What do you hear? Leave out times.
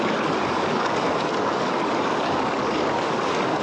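Rushing river water: a steady, even rush that holds at the same level throughout.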